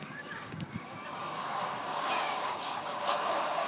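Indistinct voices in the open air, with a steady rushing noise that swells from about a second in.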